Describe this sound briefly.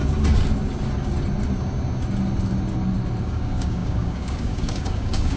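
Scania Higer Fencer F1 Integral electric bus driving.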